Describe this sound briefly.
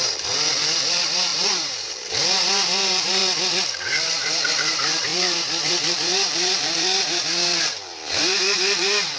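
Two-stroke chainsaw cutting into a log.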